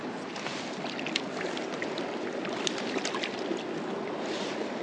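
Small mountain stream's water rushing steadily over rocks, with scattered short splashes.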